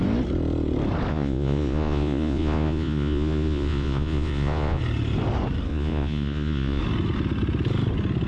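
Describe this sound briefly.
Motocross dirt bike engine heard from an onboard camera, revving and dropping in pitch as the bike speeds up and slows over the track.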